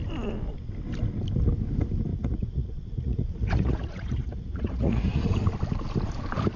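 Water splashing and sloshing as a flathead catfish is landed by hand in shallow water, with scattered clicks of handling and wind buffeting the microphone.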